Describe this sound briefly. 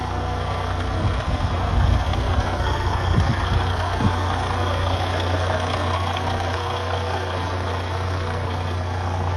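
Detroit Diesel DD16 inline-six diesel of a Western Star 4900 truck idling steadily.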